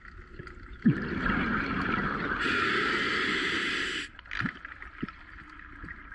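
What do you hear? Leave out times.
Open-circuit scuba diver breathing at depth.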